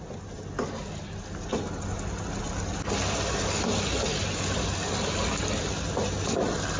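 Chicken curry being fried down (bhuna) in its masala in a nonstick pan: a steady sizzle while a wooden spoon stirs and scrapes, with occasional knocks of the spoon on the pan. The sizzle grows louder a little after halfway.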